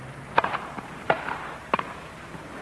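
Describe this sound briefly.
Tennis rally on grass.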